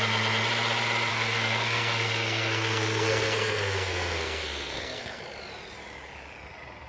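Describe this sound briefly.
Festool Rotex sander running steadily with its pad pressed on a wooden post, sanding paint off the bare wood.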